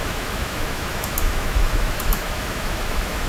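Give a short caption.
Computer mouse clicking: four short, sharp clicks, each a quick double tick, spaced irregularly over a steady low background hum.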